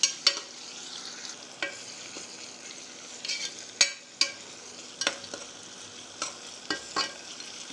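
Sliced onions and ginger-garlic paste sizzling in ghee and sesame oil in a stainless-steel pressure cooker, being sautéed until brown. A metal spoon stirs them, scraping and clinking against the pot at irregular moments over the steady sizzle.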